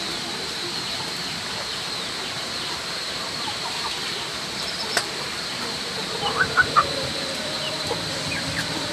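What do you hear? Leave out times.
Chickens clucking, with quick runs of short, high, falling chirps over the low clucks.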